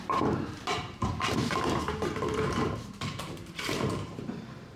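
Empty plastic water bottle clattering and knocking on a wooden floor as a puppy bats and bites at it: a quick run of irregular hollow knocks, with a second cluster about four seconds in.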